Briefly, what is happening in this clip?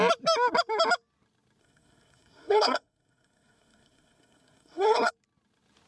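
Loud, close Canada goose honks and clucks.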